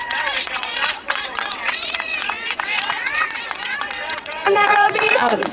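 Many high young voices shouting and calling over each other on a soccer field, one held call at the start. Near the end the sound cuts abruptly to louder, closer voices.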